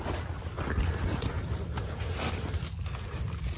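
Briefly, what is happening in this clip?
Irregular rustling and crinkling of large cucumber leaves being brushed and turned over by hand, over a low steady rumble.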